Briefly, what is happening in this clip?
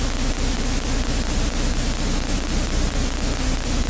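Steady static hiss with a fine, even crackle over a low hum: an open audio channel carrying no voice, level throughout.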